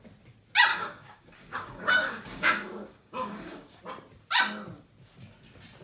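Seven-week-old Portuguese Water Dog puppies barking while they play: about six short barks between a half and four and a half seconds in, the loudest at the first and the last.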